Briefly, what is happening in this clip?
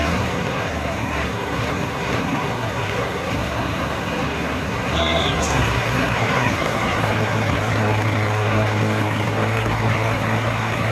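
Farm tractor engines working hard under load as two tractors pull against each other in a tractor tug-of-war.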